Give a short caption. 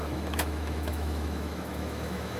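Steady low drone of a fishing boat's engine, with a few light, sharp metallic clicks and jingles from fishing gear being handled on deck.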